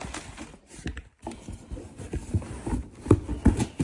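Crumpled brown kraft packing paper rustling and crinkling in a cardboard shipping box as hands dig through it, with irregular crackles and a couple of sharper ones about three and a half seconds in.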